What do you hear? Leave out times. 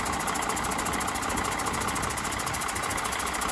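2006 Mercedes MBE4000 inline-six diesel truck engine idling steadily.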